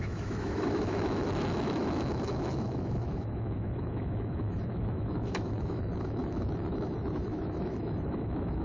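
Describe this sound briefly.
Airliner cabin noise on the landing roll, heard at a window over the main landing gear: a steady engine and rushing noise from the aircraft rolling down the runway.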